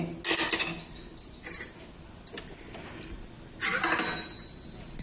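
Scattered light clinks and knocks of a metal utensil against an aluminium pot, with a sharper cluster of clinks near the end.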